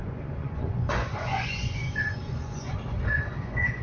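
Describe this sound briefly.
Inside a moving Volvo city bus with a Neobus Mega BRT body.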